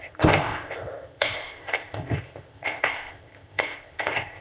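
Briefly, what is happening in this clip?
Braided sleeved PC power cables rustling and scraping as they are worked through a tight gap behind a computer case's motherboard tray, with scattered clicks and taps against the metal panel.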